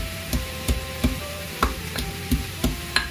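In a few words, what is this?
mortar and pestle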